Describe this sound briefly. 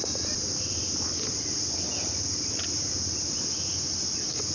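A steady, high-pitched chorus of insects.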